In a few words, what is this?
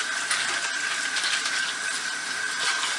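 water faucet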